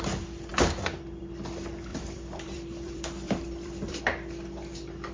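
Dishwasher being handled as its door is shut and the machine is tipped back: a clunk about half a second in and a few lighter knocks, over a steady hum.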